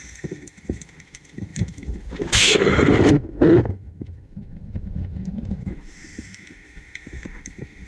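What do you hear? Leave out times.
A scuba diver breathing through a regulator: soft hissing inhalations alternate with loud, rough bubbling exhalations, several breath cycles in all.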